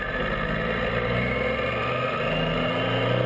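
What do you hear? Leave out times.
Triumph Tiger 800's three-cylinder engine under way on the motorcycle, its pitch climbing as it accelerates and falling as it slows, several times over.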